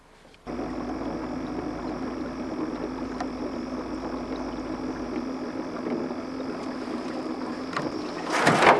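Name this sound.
boat motor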